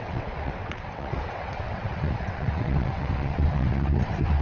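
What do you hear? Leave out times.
Wind rumbling on the microphone, with players' voices and several sharp smacks scattered through it from a roundnet ball being hit and bouncing off the net.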